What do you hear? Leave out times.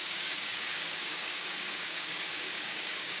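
Chopped vegetables frying in hot oil in a kadai: a steady, even sizzle.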